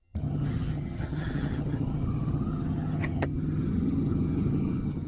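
Harley-Davidson Dyna Switchback's V-twin engine running, starting abruptly a moment in. The pitch holds steady, then dips briefly near the end. Two sharp clicks come about three seconds in.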